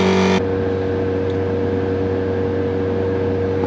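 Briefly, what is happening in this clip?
EZ-Flate C.A.S.E. dual air compressor running, a steady even hum as it airs up four tyres at once.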